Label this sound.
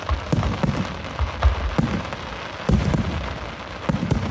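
fireworks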